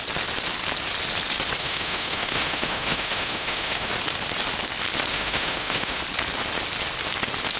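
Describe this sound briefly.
Time-lapse, sped-up outdoor audio: a dense, steady hiss and crackle like static, scattered with many sharp clicks.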